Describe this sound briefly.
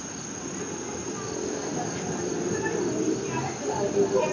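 A steady, high-pitched chorus of crickets chirping, with faint voices of people talking nearby.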